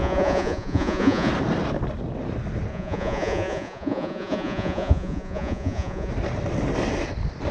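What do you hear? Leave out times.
Wind buffeting the microphone of a camera moving fast downhill.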